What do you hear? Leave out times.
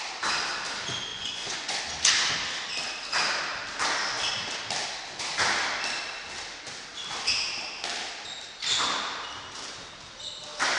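Squash rally.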